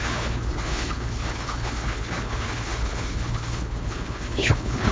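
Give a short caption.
A cat pouncing on a bed.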